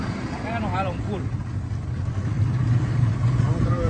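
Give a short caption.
Boat's twin Yamaha 200 outboard motors starting and running.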